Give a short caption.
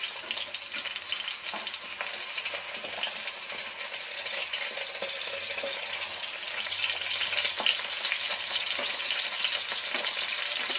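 Whole chicken sizzling and crackling in hot oil in a steel pot as it is lightly browned, a steady frying hiss.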